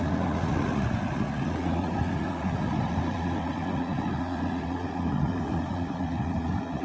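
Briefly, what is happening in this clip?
Compact farm tractor's diesel engine running steadily as it drives a rotary tiller through flooded paddy mud and water, growing gradually fainter as it moves away.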